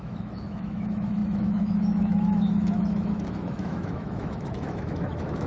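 Small open-carriage road train passing close, its drive giving a steady low hum that swells as it goes by and then eases off. A few faint bird chirps can be heard over it.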